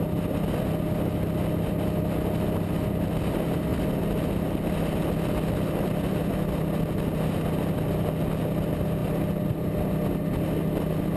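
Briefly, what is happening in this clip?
Suzuki Boulevard M109R V-twin cruiser running steadily at highway cruising speed, its engine drone holding a constant pitch, under heavy wind rush on the bike-mounted microphone.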